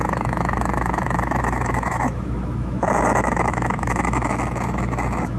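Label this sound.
puppy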